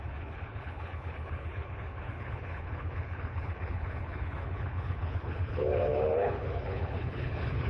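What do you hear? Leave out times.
New South Wales C32 class steam locomotive 3237 working a passenger train, growing steadily louder as it approaches.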